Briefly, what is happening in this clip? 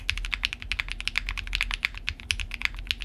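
Fast, continuous typing on a Space65 R3 gasket-mount 65% custom mechanical keyboard fitted with stock, unlubed KNC Keys Red Jacket switches.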